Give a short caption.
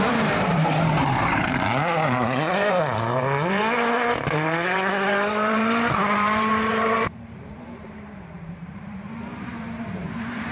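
Rally car engines at full throttle on a gravel stage, the revs climbing and dropping repeatedly through gear changes and lifts as each car approaches and passes.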